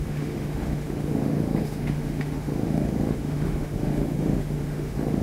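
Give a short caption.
Domestic cat purring steadily close up.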